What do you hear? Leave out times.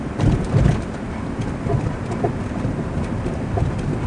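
Low, steady road and engine rumble heard inside the cabin of a Volkswagen Touareg 3.0 TDI towing a caravan.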